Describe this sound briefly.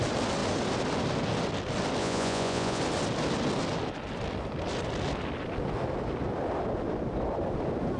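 Wind buffeting the microphone.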